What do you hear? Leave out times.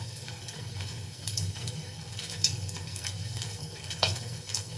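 Fire crackling in a fireplace: irregular pops and snaps over a steady low background.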